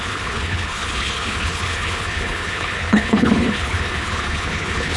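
A short cluster of knocks about three seconds in, over a steady background hum and hiss.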